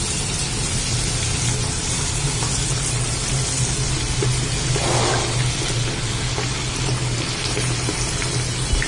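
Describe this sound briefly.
Egg-and-flour-battered chicken wings deep-frying in hot oil in a frying pan: a steady sizzling hiss with small crackles as more pieces are dropped in one by one. A low steady hum runs underneath.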